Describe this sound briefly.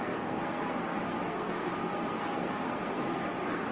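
Solidoodle 3 3D printer running a print: its stepper motors give a high whine that rises and falls over and over as the extruder head moves, over a steady mechanical hum.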